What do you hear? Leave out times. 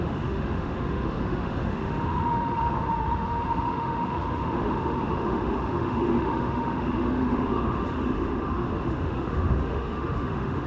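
Seoul Subway Line 8 train running through a tunnel: a steady rumble of wheels on rail.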